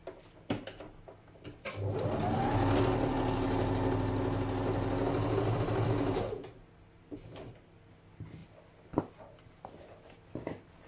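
Electric sewing machine stitching a straight seam: the motor speeds up about one and a half seconds in, runs steadily for about four and a half seconds, then stops. A few small clicks and knocks come before and after.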